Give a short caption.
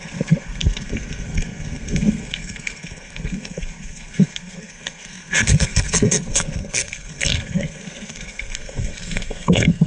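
Underwater sound through a diving camera: muffled water noise with scattered sharp clicks and crackles.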